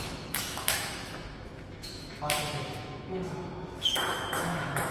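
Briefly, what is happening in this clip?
Table tennis rally: the plastic ball clicks sharply off the bats and the table in quick alternation, each hit with a short high ping.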